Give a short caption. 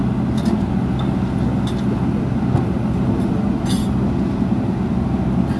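JCB 3DX backhoe loader's diesel engine running steadily as its bucket tips soil into a dump truck, with a few short sharp metallic clinks.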